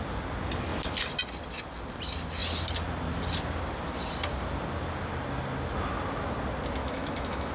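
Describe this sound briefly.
A few short, sharp clicks and light rattles over a faint steady background.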